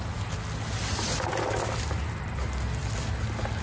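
Black woven landscape fabric rustling and scraping as it is hand-rolled onto a spool, over a steady low rumble.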